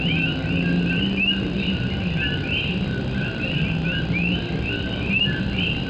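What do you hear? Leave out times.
A chorus of Puerto Rican coquí frogs: many overlapping two-note high whistled "co-kee" calls, repeated rapidly and without a break.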